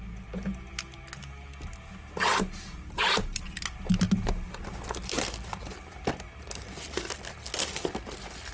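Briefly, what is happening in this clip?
Boxes of trading cards being handled on a desk: scattered light knocks and taps as they are set down and stacked.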